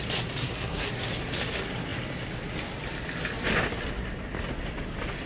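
Shopping cart rolling along a hard store floor, its wheels and wire basket rattling steadily, with a brief louder knock a little under three and a half seconds in.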